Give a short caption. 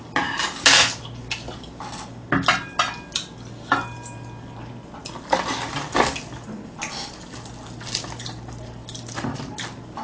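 Instant kimchi ramyeon noodles being slurped in several hissing sucking bursts, with a metal fork clicking and scraping against a thin aluminium ramyeon-pot lid used as a plate.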